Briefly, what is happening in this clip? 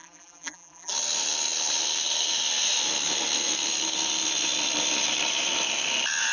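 Wood lathe running with a steady hum while a turning tool cuts into the spinning yew workpiece near the chuck, parting part of it off. There are two long loud scraping cuts.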